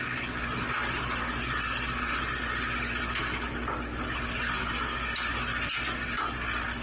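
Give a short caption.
A fishing boat's engine running steadily with water washing against the hull, and a few light clicks and knocks.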